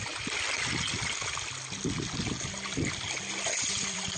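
Water from a solar-powered submersible pump gushing and splashing out of the discharge pipe, with irregular low knocks. A steady low hum joins about two seconds in.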